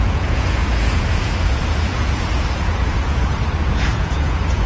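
Steady city street ambience: a constant low traffic rumble with an even hiss over it.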